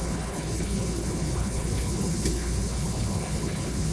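Steady rushing noise of restaurant ventilation: the tabletop grill's exhaust and the air conditioning running.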